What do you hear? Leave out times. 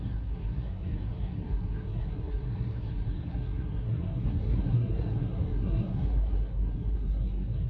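Freight train of tank cars and autorack cars rolling past a level crossing, its wheels and cars making a steady rumble. A few faint steady high tones sit over the rumble.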